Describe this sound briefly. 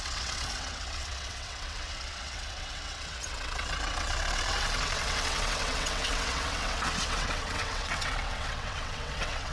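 Tractor diesel engine working steadily under load as it pulls a mounted plough through turf.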